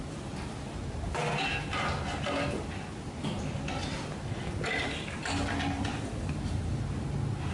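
Cats' paws and claws on a wooden floor: a few light taps and scuffles as the cats and kittens move and play. The loudest tap comes about one and a half seconds in, with a second cluster around five seconds.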